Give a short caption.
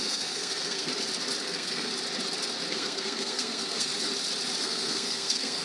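Motor-driven maize sheller running steadily, shelling corn cobs that are fed in by hand.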